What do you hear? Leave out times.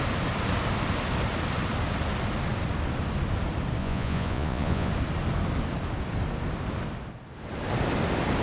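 Wind buffeting the microphone over the steady rush of rough, swirling sea water.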